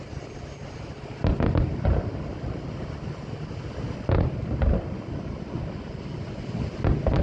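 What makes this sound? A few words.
fireworks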